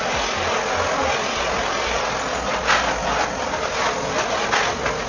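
Handheld butane torch burning with a steady hiss as its flame heats orange PVC conduit, with a couple of light knocks about two and a half and four and a half seconds in.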